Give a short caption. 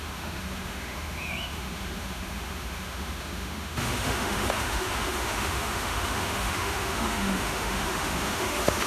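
Mallard ducks calling now and then with short, high calls over a steady watery hiss.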